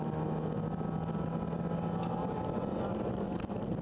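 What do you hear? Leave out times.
Renault Mégane kit car's engine, heard from inside the cabin, pulling hard at high revs on a gravel stage. Its pitch steps up and down between two levels several times with gear changes, over a steady rush of tyres on gravel and scattered sharp clicks of stones striking the car.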